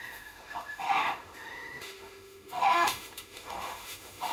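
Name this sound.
chicken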